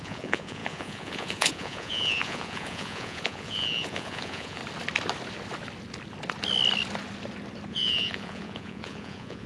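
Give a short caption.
Wind on the microphone and water lapping against a kayak hull, with scattered light clicks and knocks.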